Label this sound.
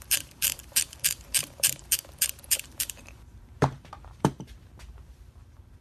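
ratchet wrench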